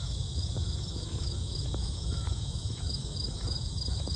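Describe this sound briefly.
Steady high-pitched chorus of insects buzzing and trilling in a summer meadow, with a regular pulse.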